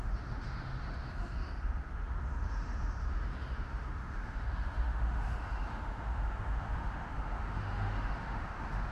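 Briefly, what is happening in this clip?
Outdoor ambience: a steady low rumble and hiss, with small birds chirping faintly now and then.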